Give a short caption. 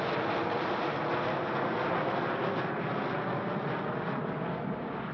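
Military jet aircraft engines running loud and continuous.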